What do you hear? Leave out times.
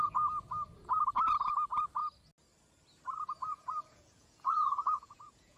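Several local zebra doves (perkutut) calling back and forth.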